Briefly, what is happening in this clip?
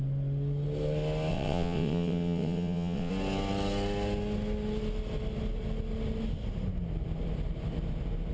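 Mazda RX-7 FD3S's twin-turbo rotary engine heard from inside the cabin at track pace.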